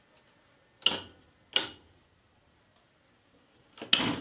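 Circuit breakers in a residential breaker panel being switched off by hand, one after another, to cut power to the panel: three sharp snaps, two close together about a second in and a third near the end.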